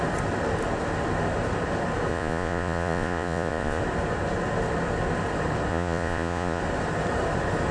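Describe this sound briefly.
Solder fume extractor fan running steadily, a constant rushing noise.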